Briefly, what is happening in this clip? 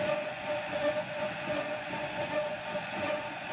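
Twin-spindle CNC wood router running, its spindles giving a steady high whine over the hiss of the bits cutting into wooden panels.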